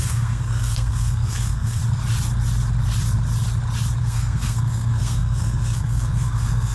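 Chip brush dry-brushing paint onto a sealed, painted tabletop: faint, quick bristle swishes, about three strokes a second, over a steady low hum.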